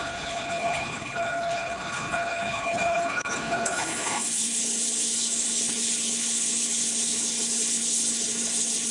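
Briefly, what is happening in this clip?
Canadian Pacific 2317, a 1923 Montreal Locomotive Works steam locomotive, working: steam hiss and mechanical noise with several steady whining tones.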